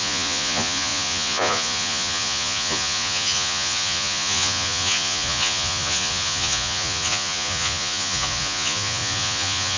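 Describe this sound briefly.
Chicken breast strips sizzling steadily as they fry in melted butter in a nonstick pan, with scattered light clicks and taps.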